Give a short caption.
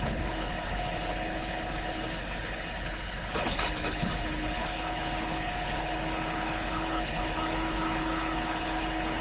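Scania timber truck's engine running with its hydraulic loader crane working, a steady whining hum that dips and rises in pitch now and then as the crane moves. Pine logs knock a few times as they are lifted.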